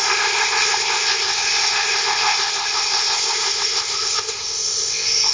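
Dremel rotary tool running with a steady whine, its small sanding disc grinding old bushing glue out of the bore of a variable-speed motor pulley; it stops at the very end.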